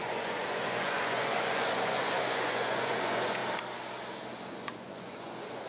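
A fire engine drives past with no siren: its diesel engine runs steadily under the hiss of tyres on wet pavement. The sound is loudest in the first few seconds and falls away about four seconds in as the engine moves off.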